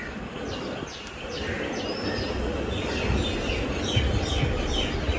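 Small birds chirping: many short, quick chirps, most of them in the second half, over a faint low rumble.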